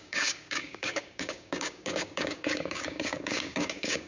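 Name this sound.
wooden spoon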